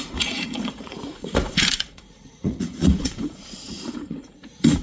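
Hand scooping and scraping inside a hollowed-out pumpkin, with three sharp knocks spread through it.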